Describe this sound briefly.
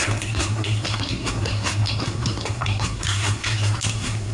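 Close-miked chewing and wet mouth sounds of someone eating fried sunny-side-up eggs: steady smacking and small crackling clicks as he bites, chews and licks his fingers. A steady low hum runs underneath, and a brief hiss comes late on.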